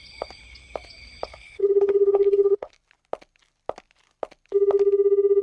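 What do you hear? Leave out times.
Mobile phone ringing with an old-style telephone ringtone.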